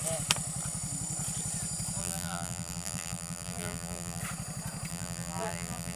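Motorcycle engine idling close by, a steady low, rapid putter.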